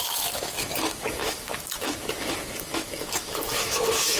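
Close-up chewing of a crispy fried spring roll: soft, irregular crunches and crackles in the mouth.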